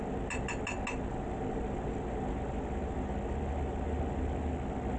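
A metal fork clinks four quick times against a dish about half a second in as a meatball is speared, over a steady low hum.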